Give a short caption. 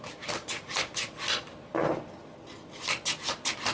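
A deck of tarot cards being shuffled by hand.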